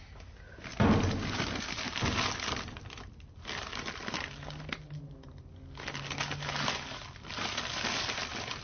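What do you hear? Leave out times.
Close handling noises: crinkling and rustling in irregular bursts, as of packaging being handled, with a few sharp knocks and quieter pauses between.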